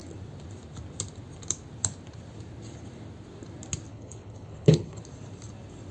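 Small plastic transforming robot figure, a Zeta Toys Mini Superitron component, clicking as its parts are folded and pegged together by hand: about five light clicks, the loudest about four and a half seconds in.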